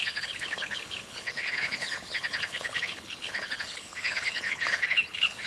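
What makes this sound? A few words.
bird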